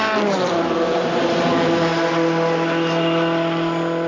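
Formula 3 race car engine coming off the throttle as the car pulls into the pits, its pitch falling through the first second, then running at a steady idle. The car has been brought in because something is wrong with the engine.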